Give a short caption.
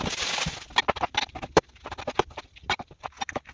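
A chef's knife cutting vegetables on a plastic cutting board: irregular taps and clicks of the blade hitting the board.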